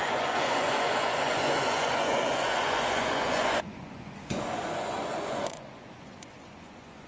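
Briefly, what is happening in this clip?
Gas blowtorch flame burning with a steady hiss as it heats lead body solder on a car body seam during lead loading.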